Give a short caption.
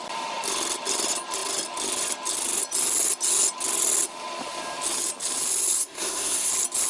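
A turning tool cutting into a wooden vase blank spinning on a lathe. The shavings peel off with a steady high hiss broken by many brief gaps, over a faint steady tone.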